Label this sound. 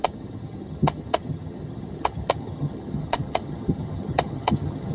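blower motor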